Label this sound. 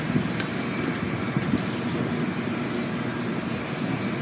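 background noise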